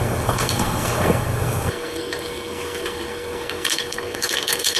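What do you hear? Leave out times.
The long 5 mm Allen bolt that holds a Monitor Audio Bronze 100's 8-inch woofer being unscrewed from the back of the cabinet.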